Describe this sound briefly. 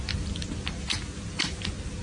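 Kitten suckling milk from a small feeding bottle.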